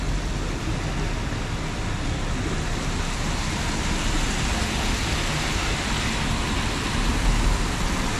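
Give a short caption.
City street traffic on a wet road.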